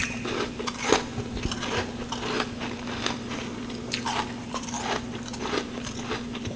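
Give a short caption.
Close-miked crunching and chewing of frozen frost chunks.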